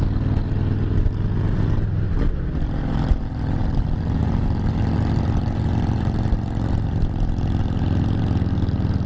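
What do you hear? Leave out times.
Harley-Davidson touring motorcycle's V-twin engine running steadily under way while climbing a grade, with continuous wind and road noise on the bike-mounted microphone.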